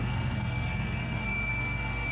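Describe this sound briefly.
Helicopter cabin noise as the helicopter comes in to land: a loud, steady drone of engine and rotors with a constant high whine.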